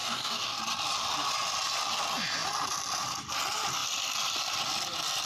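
Plastic toy excavator moved by hand over concrete, its crawler tracks and parts giving a steady rattling, scraping clatter that drops out briefly about three seconds in.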